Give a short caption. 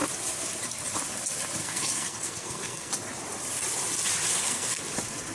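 Asian small-clawed otters digging and rummaging in dry soil and fallen leaves: a steady rustle with scattered small crackles and clicks.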